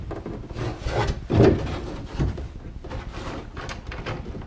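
Socket tool scraping and clicking against the tailgate's inner metal panel as a 10 mm handle nut is worked loose, in irregular rubbing and knocking sounds with a louder knock about one and a half seconds in.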